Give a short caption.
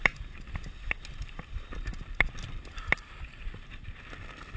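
Mountain bike riding fast over a rough dirt and rock trail: continuous rattling and clattering of the frame and parts, with sharp irregular knocks over a low rumble of tyres on the ground.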